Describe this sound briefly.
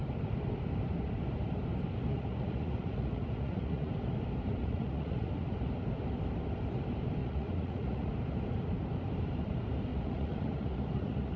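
Running noise of an N700-series Shinkansen at speed, heard from inside a passenger car: a steady, loud rumble with a low hum.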